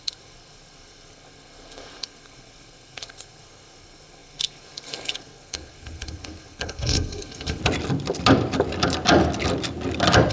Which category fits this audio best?
Soundscapes > Indoors